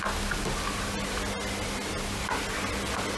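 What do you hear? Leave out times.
Irregular light clicks and taps from a kitten batting at a feather wand toy on a carpeted cat-tree platform, over a faint steady hum.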